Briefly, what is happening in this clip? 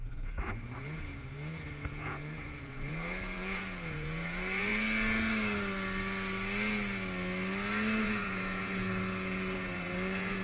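Snowmobile engine running under throttle through deep snow.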